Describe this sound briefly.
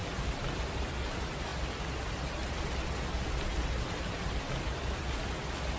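Heavy rain falling steadily: a constant even hiss with a low rumble underneath, no single drops or thunder standing out.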